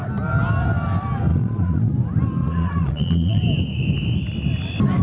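Several voices shouting over a steady low rumble, then one steady high-pitched referee's whistle blast lasting nearly two seconds, starting a little past halfway.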